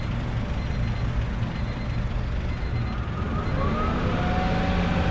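Turbocharged Honda D-series four-cylinder engine idling steadily just after being started. About three seconds in, a faint whine comes in, rises in pitch and then holds steady.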